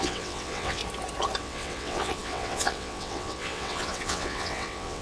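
A spoon stirring thick, wet Brunswick stew in a large metal stock pot: faint, irregular wet squelches and small scrapes and clicks against the pot.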